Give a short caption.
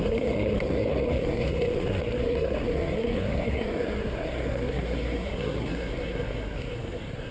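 Dirt bike engine running steadily at riding speed, heard from the bike itself over a low rumble.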